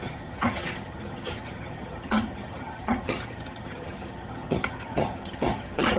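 A thick plastic bottle and a heated metal screwdriver being pressed into its base: a few scattered clicks and knocks, coming closer together near the end as the tip melts through, over a low steady hum.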